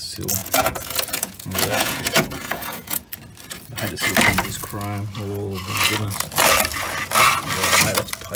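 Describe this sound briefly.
Scraping, rubbing and clattering of the rusted steel body of a Chrysler VG Valiant sedan as its door is worked open and the corroded metal is handled, in two long stretches with many sharp clicks.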